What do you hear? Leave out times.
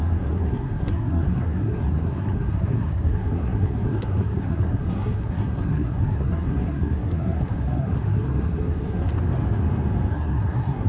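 Steady cabin noise of a jet airliner climbing after takeoff: a low, even rumble of the engines and airflow, with a few faint steady whining tones above it.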